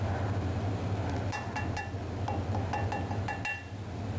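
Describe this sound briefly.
Measuring spoons clicking and clinking in a quick run of light knocks as half a teaspoon of calcium hydroxide is measured out.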